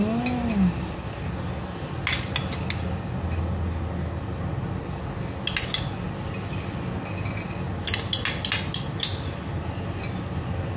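A metal spoon clinking against a small glass bowl while scooping out fried garlic. There are a few separate clinks, then a quick run of them about seven and a half to nine seconds in.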